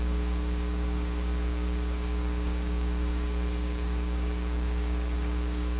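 Low, steady electrical mains hum with a faint hiss, picked up by the recording's microphone chain.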